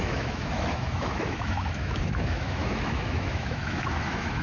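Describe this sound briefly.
Ocean surf washing in, with wind buffeting the microphone as a steady low rumble.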